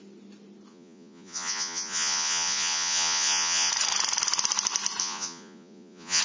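Plastic toy rifle making its rapid rattling firing sound: one burst of about four seconds, then a second burst starting near the end.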